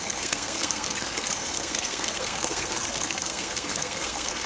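Steady trickle of running water from a small woodland stream.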